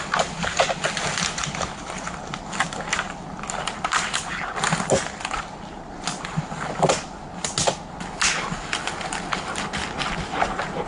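Irregular sharp snaps and crackles of dry twigs and dead branches breaking underfoot on a forest floor covered in deadfall, with the loudest snap about halfway through.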